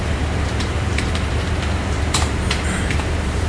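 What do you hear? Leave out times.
Scattered keystrokes on a computer keyboard: a handful of separate key clicks.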